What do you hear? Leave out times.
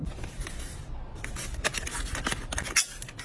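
Close-up handling sounds of packages and bottles being put away in plastic cabinet drawers: plastic packaging rustling, boxes scraping and sliding into place, and scattered knocks and clicks.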